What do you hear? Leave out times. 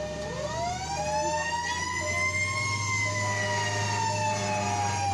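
Fire-engine sirens heard from inside the cab of a 2003 Pierce Dash rescue-engine. A mechanical Q-siren winds slowly down, climbs again and falls in a long wail.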